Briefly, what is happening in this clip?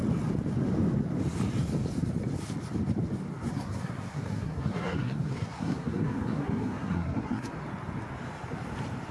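Strong wind buffeting the microphone in gusts, a low rumbling roar.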